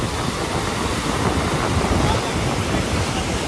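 Rough sea surf breaking and washing over rocks, mixed with wind buffeting the microphone: a steady rushing noise with a heavy low rumble.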